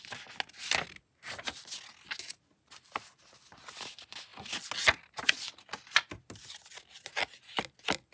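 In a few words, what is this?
plastic bag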